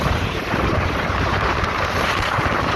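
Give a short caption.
Passenger train running, heard from an open carriage window.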